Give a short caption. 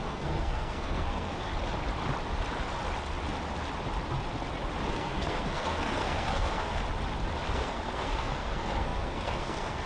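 Waves and wind noise at an inlet.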